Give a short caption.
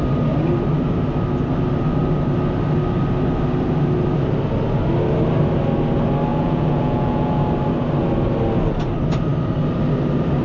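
Kubota M5-091 tractor's four-cylinder turbo diesel running steadily while pushing snow, with whining tones that step up and down in pitch several times as it works back and forth.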